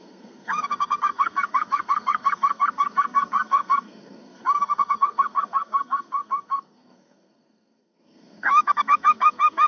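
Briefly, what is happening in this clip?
Zebra dove (perkutut) singing.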